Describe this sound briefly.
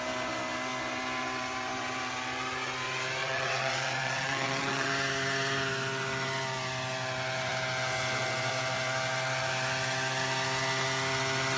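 Gasoline-engined 800-size Century radio-control helicopter in flight, its engine holding a steady pitch. The sound slowly swells and fades as it moves.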